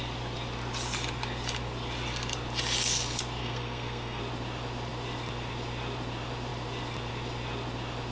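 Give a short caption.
Steady machine hum.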